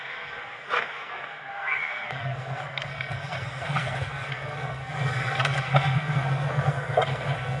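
Ice hockey play heard on the ice: sharp clacks of stick and puck, one just after the start and a louder one about half a second in, with smaller knocks scattered through over a wash of skate and rink noise. A steady low hum comes in about two seconds in.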